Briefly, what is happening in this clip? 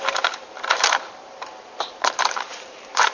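Strips of adhesive tape being peeled from their backing and wrapped around copper pipe: irregular crinkling, short rips and small clicks.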